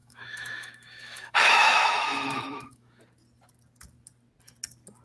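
A person's long exhaled sigh about one and a half seconds in, fading away over about a second, after softer breathy sounds. A few faint laptop keyboard taps follow near the end.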